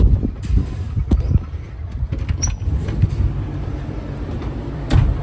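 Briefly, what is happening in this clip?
Knocks, footfalls and phone-handling rustle as a person climbs down from a boat's deck into its cabin.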